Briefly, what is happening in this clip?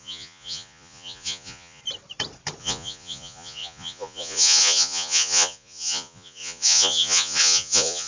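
A domestic hen with her young chicks: quiet, high chick peeping repeated all through, with hen clucking.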